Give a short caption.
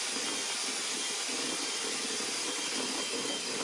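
Electric hand mixer whipping egg whites to firm peaks in a plastic bowl, its motor running with a steady whir.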